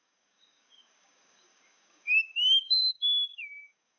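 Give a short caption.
Oriental magpie-robin singing.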